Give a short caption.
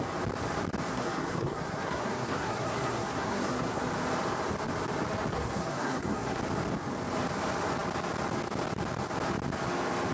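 Engine of a wooden long-tail boat running steadily while under way, with a constant rush of wind and water over the hull.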